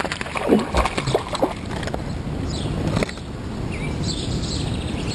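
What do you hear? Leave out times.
Outdoor fishing sounds on a bass boat deck.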